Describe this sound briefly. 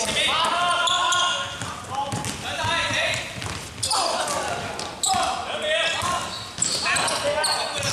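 Players' voices calling out during an indoor basketball game, with a basketball bouncing on the wooden court.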